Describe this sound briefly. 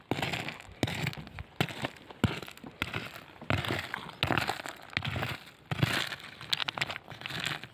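Small rock hammer digging into stony, gravelly ground: a fast, irregular series of sharp knocks and gritty scrapes as stones are struck and pried loose.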